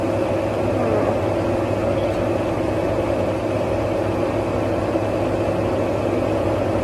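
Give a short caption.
A steady, unchanging background hum with no distinct events.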